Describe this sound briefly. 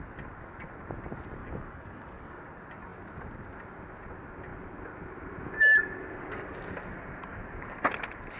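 Steady rushing noise of an electric omafiets being ridden, heard through a handlebar-mounted camera.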